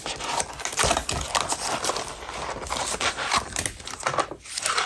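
Cash envelopes and banknotes being handled: paper rustling and crinkling with many small clicks, one sharper rustle about a second in and another near the end.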